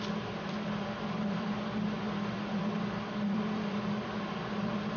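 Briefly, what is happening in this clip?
A steady mechanical hum from shop equipment runs throughout.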